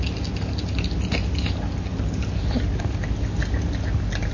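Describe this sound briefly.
Miniature schnauzer puppy gnawing and chewing a raw chicken drumstick, faint small crunches and clicks scattered irregularly throughout, over a low steady hum.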